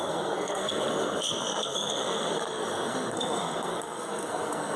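Table tennis balls clicking off bats and tables, irregular sharp ticks, some with a brief high ring, over the steady background noise of a busy hall with several tables in play.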